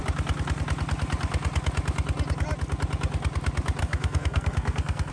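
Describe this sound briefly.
Kubota ZT 155 DI walking tractor's single-cylinder diesel engine running with a fast, even chugging, working under load with the tractor bogged in deep mud.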